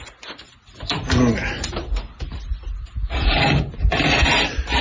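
A hot baking stone being pulled out of the oven and set on the stovetop, with the oven door and rack handled: a run of knocks and clatter, then three longer scraping sounds.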